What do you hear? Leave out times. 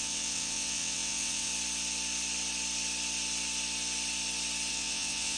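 Grizzly G0704 CNC mill's 1/4-inch four-flute solid carbide end mill cutting cold-finished steel at about 2150 RPM, heard as a steady hiss of cutting and mist coolant.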